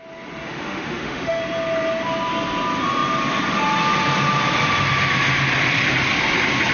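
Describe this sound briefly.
Freight train hauled by a KAI diesel locomotive passing through at speed.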